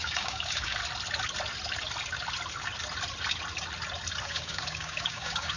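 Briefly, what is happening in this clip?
Water trickling and splashing over stones in a small garden rock fountain, a steady bubbling flow with a low hum underneath.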